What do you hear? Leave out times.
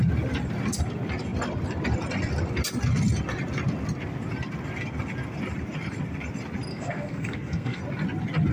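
Children's mini train ride running on its small rail track: a steady low rumble of the cars' wheels over the rails, with scattered clicks and rattles.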